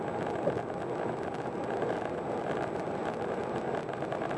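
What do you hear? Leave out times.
Steady tyre and engine noise of a car cruising at highway speed, heard from inside the cabin.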